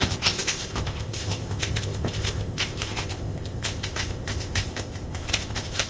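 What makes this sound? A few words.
bird claws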